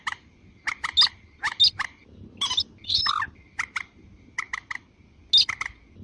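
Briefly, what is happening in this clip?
Bird-lure recording of rail calls, sintar crake mixed with moorhen-type calls.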